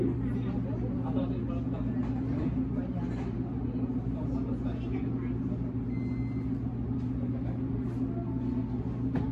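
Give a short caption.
Café ambience: a steady low hum with the murmur of other people talking in the background.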